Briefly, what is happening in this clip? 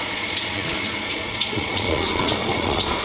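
Shower running: a steady spray of water from the shower head splashing down in a tiled shower, with a few faint drip-like ticks on top.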